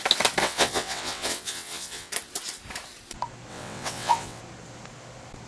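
A quick, irregular run of sharp clicks and taps that stops about three seconds in. After that comes a quieter stretch with a low steady hum and a couple of single clicks.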